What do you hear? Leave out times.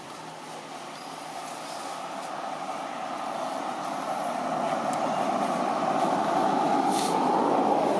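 Motor vehicle traffic.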